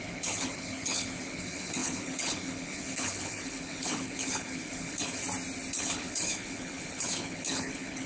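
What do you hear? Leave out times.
Potato cubes frying in oil and spice paste in a steel kadai, a steady sizzle, with a steel spatula scraping and clinking against the pan in irregular strokes.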